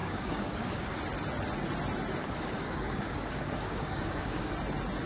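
Steady, even machine noise from a running flooring UV coating line (roller coater and UV curing units), with no distinct beat or tone.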